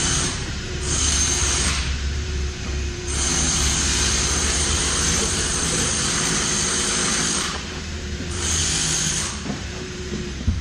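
A power tool running in four bursts of one to four seconds each, with a faint high whine, over a steady low hum; a single knock near the end.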